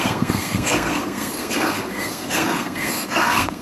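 A metal spoon stirring boiling tea in a steel saucepan, scraping the pan in repeated strokes, with one sharp click near the end.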